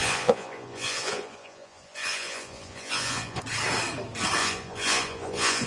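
A trowel scraping and scooping mortar in a plastic bucket: a run of short scraping strokes, about two a second, after a brief lull.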